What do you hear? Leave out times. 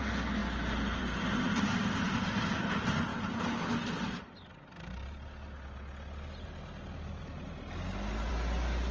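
New Holland 655E backhoe loader's diesel engine running as it plows snow with its front blade, growing louder as the machine comes closer.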